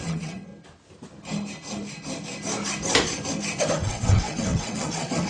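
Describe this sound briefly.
Hacksaw cutting through an old brass tub faucet stem in quick back-and-forth strokes.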